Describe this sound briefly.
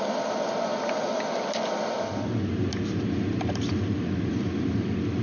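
Scissors cutting thin aluminum can sheet.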